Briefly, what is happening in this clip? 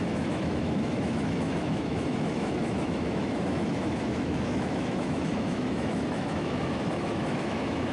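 Train of tank wagons rolling past as it pulls out.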